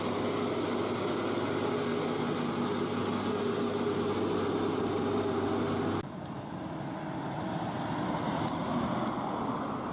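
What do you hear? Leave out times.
Loaded Mitsubishi Fuso diesel trucks driving past: one truck's engine runs with a steady low drone as it comes up and passes.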